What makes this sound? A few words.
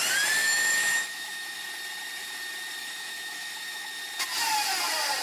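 stand mixer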